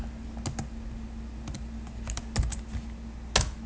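Typing on a computer keyboard: scattered, irregular keystrokes, with one louder click about three and a half seconds in.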